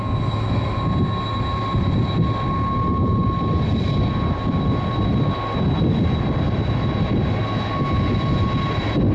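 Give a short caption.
Jet airliner engines running.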